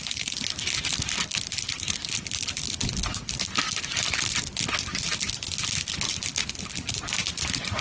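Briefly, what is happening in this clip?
Wood campfire crackling, with a dense run of irregular small snaps and pops.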